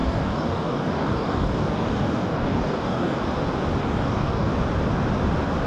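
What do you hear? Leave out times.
Elwha River rapids.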